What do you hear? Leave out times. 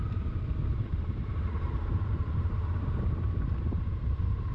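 Adventure motorcycle running at road speed, with wind noise on the microphone.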